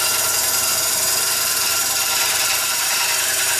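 Wood lathe running while a high-speed steel turning tool takes very thin passes inside a spinning Bradford pear bowl, peeling off small ribbons of shavings: a steady cutting hiss over the machine's hum.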